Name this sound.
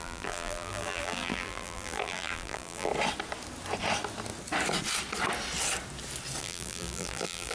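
cow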